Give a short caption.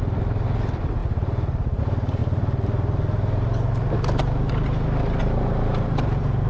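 Honda Rancher ATV engine running steadily while riding, with a few brief crackles and clicks over the top.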